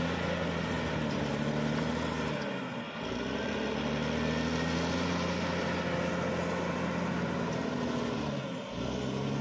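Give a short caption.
Caterpillar D6R XL bulldozer's diesel engine working under load while pushing dirt and rock. Its pitch rises and falls over and over as the load changes, with a few brief drops in level.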